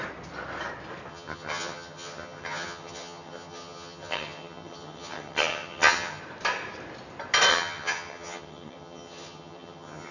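Light metallic clinks and knocks from steel overhead bars as a person hangs from them and shifts his grip, a dozen or so at irregular intervals.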